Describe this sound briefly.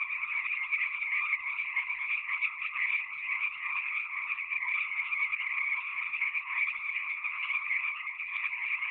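A dense chorus of tree frogs calling: many overlapping calls merge into one steady, unbroken din, with a higher and a lower layer of pitch.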